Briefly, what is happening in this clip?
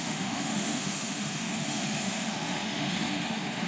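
Helio Courier's engine and propeller running at taxi power as the plane taxis.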